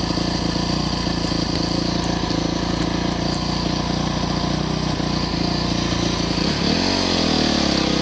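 Honda CRF four-stroke single-cylinder motocross bike engine running under way on a dirt trail, heard from a goggle-mounted camera on the rider. Its note holds steady, then about three-quarters of the way through it rises and falls again as the throttle changes.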